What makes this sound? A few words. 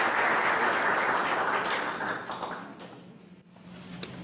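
applause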